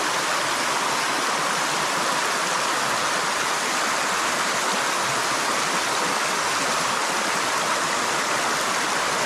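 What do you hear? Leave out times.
Shallow river water rushing steadily over a stony riffle, the white water close by.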